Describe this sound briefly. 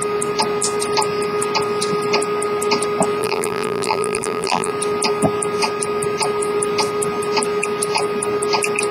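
Swiss quarter-repeater pocket watch ticking: a fast, even run of faint ticks, over a faint steady hum.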